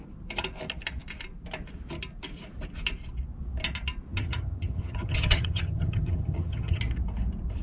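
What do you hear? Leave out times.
Hands working wiring at a furnace control board: many small irregular clicks, taps and rustles of wires and parts being handled.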